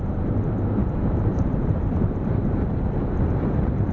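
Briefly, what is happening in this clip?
Steady wind rumble on the microphone of a Yamaha Fazzio 125 scooter riding at about 60 to 70 km/h during a full-throttle acceleration run; no clear engine note comes through.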